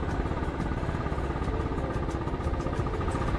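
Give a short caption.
Motorcycle being ridden, its engine running steadily at an even speed.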